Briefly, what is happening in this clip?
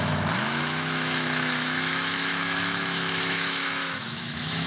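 Mud truck engine revving hard as it churns through a mud pit.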